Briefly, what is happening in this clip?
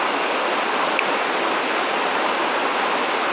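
Steady, even rushing background noise.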